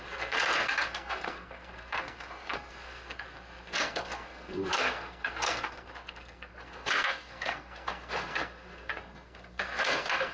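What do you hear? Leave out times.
Hockey game play.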